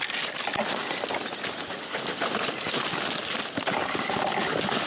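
Leaves and branches rustling and twigs crackling as someone pushes through dense brush on foot, with footsteps; one sharp crack about half a second in.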